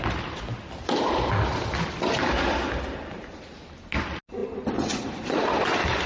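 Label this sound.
tennis ball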